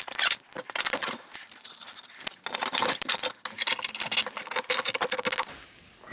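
Steel threaded rods clinking and scraping as they are pushed through the holes of two wooden boards, with washers and nuts clicking as they are fitted onto the rod ends to assemble a bolt clamp. It is a quick run of metallic taps and clinks with some faint ringing, and it stops about six seconds in.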